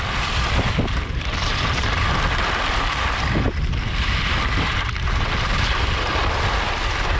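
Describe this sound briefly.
Wind rushing over the microphone of a skier going downhill, with skis scraping over the snow.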